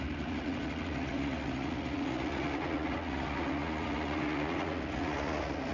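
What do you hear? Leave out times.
Life F35's 3.5-litre W12 Formula One engine, with three banks of four cylinders, running and being revved repeatedly. Its pitch rises and falls over a steady low rumble.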